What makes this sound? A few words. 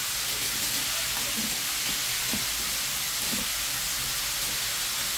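knife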